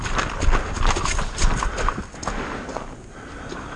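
Running footsteps on grass, heavy and regular, slowing and quieting about two and a half seconds in as the runner reaches cover.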